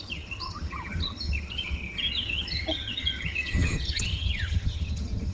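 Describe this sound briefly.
Several birds singing and calling together in woodland: many overlapping short chirps and whistled phrases.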